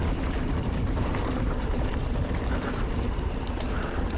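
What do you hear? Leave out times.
Giant Trance 3 mountain bike running fast downhill on a dirt trail: a steady rush of wind on the camera microphone and rolling tyres, with quick, continual rattling and clicking from the bike over rough ground.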